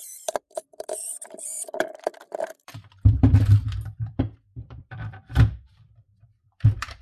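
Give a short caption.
Milwaukee M12 Fuel cordless impact driver running in short spurts, driving screws to close up the charger's plastic housing.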